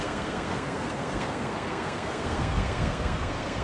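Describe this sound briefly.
Steady rush of wind blowing hard across the microphone, heaviest in the low rumble.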